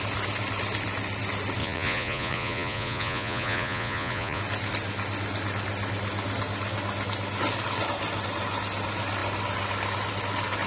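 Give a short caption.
Electric meat grinder's motor running with a steady hum while it grinds guava slices and chocolate through the cutting plate.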